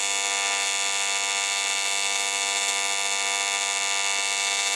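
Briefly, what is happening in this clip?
Longevity Innovator 255i AC TIG arc welding aluminium with the pulse switched on.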